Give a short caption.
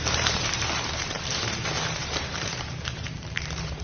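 Thin plastic wrapping crinkling and crackling as it is pulled and cut open with scissors.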